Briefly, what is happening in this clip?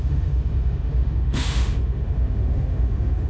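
Diesel-electric locomotive idling with a steady low rumble.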